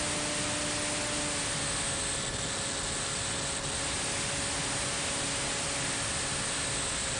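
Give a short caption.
Onboard sound of an FPV RC model plane's electric motor and propeller: a steady droning whine under heavy wind rush on the camera microphone.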